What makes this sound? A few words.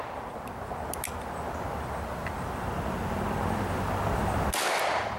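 revolver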